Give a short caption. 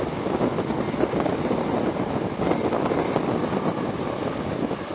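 Wind rushing over the microphone held out of the window of a moving Mk3 train coach, over the steady running noise of its wheels on the track.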